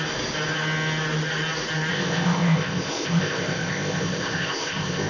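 CNC milling machine's spindle and end mill cutting a metal mold core: steady high cutting noise with a low hum that drops out briefly every second or so as the tool works along its path.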